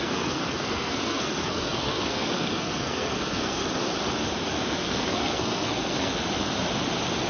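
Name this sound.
waterfall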